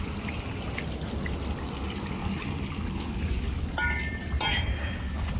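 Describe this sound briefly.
Steady rushing background noise.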